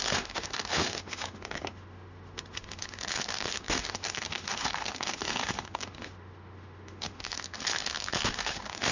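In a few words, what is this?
pack wrapper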